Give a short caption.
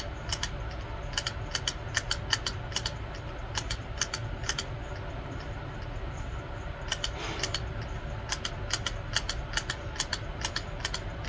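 Spring hand gripper squeezed in quick repetitions.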